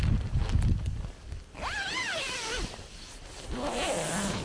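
The door zipper of a Lanshan 1 trekking-pole tent being pulled closed from inside, with the nylon flysheet rustling. A sheep bleats once, a short wavering call, about two seconds in.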